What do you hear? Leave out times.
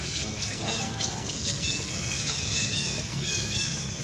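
Long-tailed macaques squealing: many short, high-pitched arching squeaks in quick runs, over a steady low hum.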